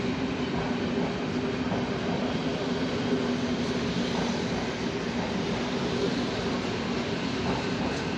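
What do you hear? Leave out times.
Historic passenger train's vintage coaches rolling past on the rails as the train departs, the wheels clattering over the rail joints.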